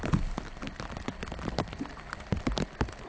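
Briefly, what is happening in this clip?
Dense, irregular patter of light rain on the boat and the water.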